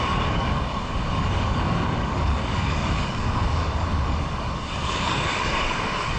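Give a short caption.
Wind buffeting the camera microphone over small waves washing and splashing in shallow water.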